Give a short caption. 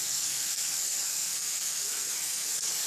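Wet pieces of green jackfruit sizzling in hot oil in a wok, a steady loud hiss, with the scrape and clink of a spatula as they are stirred.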